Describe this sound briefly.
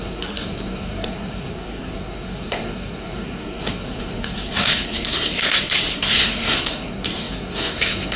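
Clear plastic bag crinkling and rustling in short bursts as a cat moves through it.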